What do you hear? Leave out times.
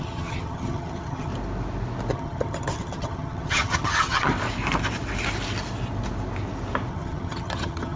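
Pages of a large artbook being turned by hand.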